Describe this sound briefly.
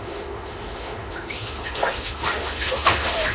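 Water splashing.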